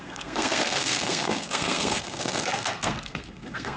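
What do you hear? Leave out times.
Rustling and shuffling handling noise with scattered small clicks.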